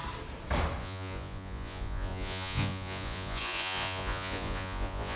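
Hands working on a new motorcycle's handlebar controls and mirror mount: a sharp click under a second in, a lighter knock, and a short scraping rustle a little past the middle.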